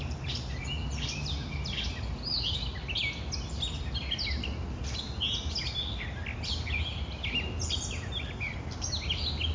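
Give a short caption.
A chorus of yard songbirds chirping and singing in quick, overlapping phrases, over a steady low rumble of distant road traffic.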